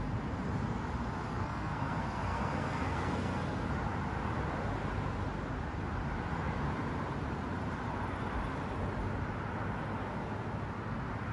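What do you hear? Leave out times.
Road traffic.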